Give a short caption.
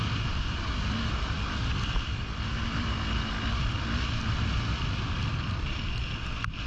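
Off-road rally motorcycle's engine running as it is ridden along a dirt track, under a dense low rumble of wind and riding noise on the handlebar-mounted camera.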